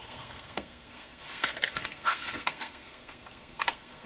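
A score tool scratching along cardboard against a ruler, then a scatter of light clicks and knocks as the ruler and journal cover are handled and set down in a new place.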